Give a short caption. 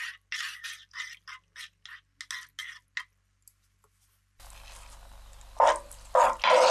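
Udon noodles being stirred in a frying pan with an egg and cheese carbonara sauce, the utensil scraping against the pan as the sauce is worked until thick and glossy. The stirring comes in three spells of quick strokes.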